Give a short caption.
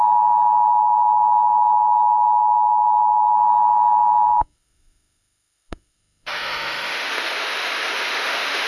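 Emergency Alert System header: three short screeching SAME data bursts.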